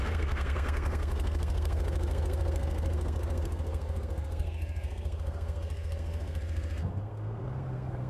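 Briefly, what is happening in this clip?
Air-cooled Porsche 911 3.2 flat-six on 46 mm Weber IDA carburettors with SSI headers and a sports muffler, idling steadily just after starting.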